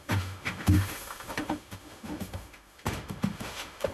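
Scattered knocks, soft slaps and handling noises of a baker setting flatbread dough onto the clay wall of a large tandoor, with one sharp knock about a second in.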